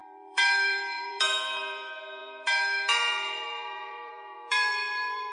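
Bells struck one at a time in a slow, uneven peal: five strikes, each ringing out and slowly fading, over a low, wavering hum of lingering bell tones.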